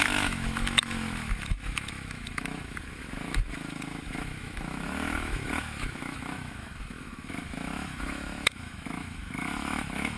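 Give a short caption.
Trail motorcycle engine revving up and down while riding a rough dirt track, its pitch rising and falling again and again.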